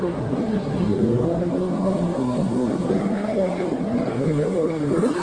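A group of motorcycle engines running and revving as the bikes ride off together, several engine notes overlapping. Near the end one engine revs up sharply, its pitch climbing quickly.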